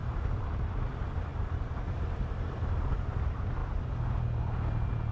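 Motor scooter engine running steadily while riding at cruising speed, with wind rushing over the microphone.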